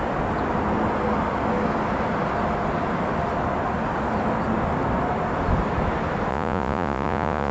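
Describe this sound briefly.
Steady jet-aircraft engine noise at an airport.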